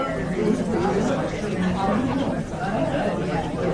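Indistinct chatter of many people talking at once, a steady hubbub of overlapping voices in a large room.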